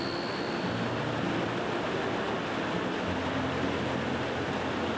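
Steady rushing of a rocky stream and small waterfall, an even hiss of flowing water.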